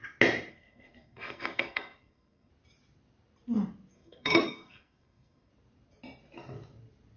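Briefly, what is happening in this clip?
Metal utensils clinking and scraping on ceramic: a small metal sieve and a knife set down in a ceramic bowl, and a knife and cake server cutting and lifting slices of cake off a ceramic plate.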